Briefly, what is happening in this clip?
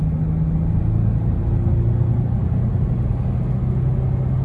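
Cab interior sound of a 1991 Toyota 4WD pickup being driven.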